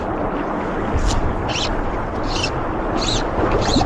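River water flowing steadily, with about five short, high-pitched chirps spread through the sound.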